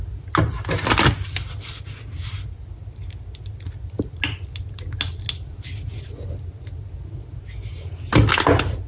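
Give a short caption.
Kitchen handling sounds: a ceramic bowl, utensils and packaging knocked and clinking in scattered clatters.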